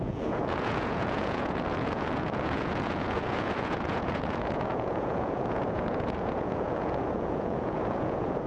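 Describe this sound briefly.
Air rushing past a skydiving camera's microphone during a tandem jump: a loud, steady wind noise.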